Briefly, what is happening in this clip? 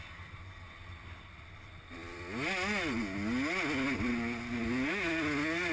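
Kawasaki KX85 two-stroke dirt bike engine being ridden hard, heard from a helmet camera. It revs up in loud surges and drops back again and again, over a steady rush of wind and track noise.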